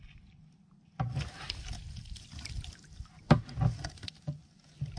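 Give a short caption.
Shallow water sloshing and splashing around rocks as a scoop net and stick are worked through it, in uneven spells with a few sharp, louder splashes.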